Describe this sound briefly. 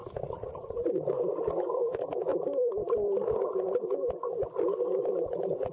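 Muffled underwater sound picked up by a submerged camera in seawater: a wavering hum with many small clicks and crackles of moving water and bubbles.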